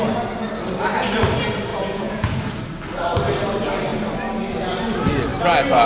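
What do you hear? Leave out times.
Basketball bouncing on a hardwood gym floor during play, repeated thuds echoing in the hall.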